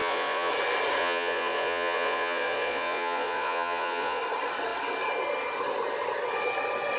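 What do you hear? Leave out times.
Handheld hair dryer running steadily, blowing air onto a plastic water bottle wrapped with hair: an even rush of air with a faint steady whine.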